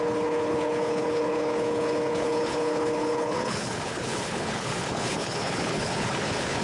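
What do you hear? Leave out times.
Alco WDM3A diesel locomotive's multi-tone air horn heard from the cab.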